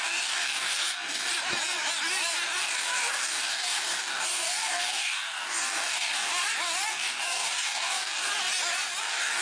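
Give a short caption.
Several 1/8-scale nitro RC buggy engines running in a race, a high-pitched buzzing that rises and falls with throttle as the cars accelerate, brake and pass, several engines overlapping.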